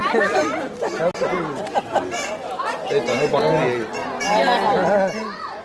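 Several people talking at once: overlapping chatter of a group standing close together.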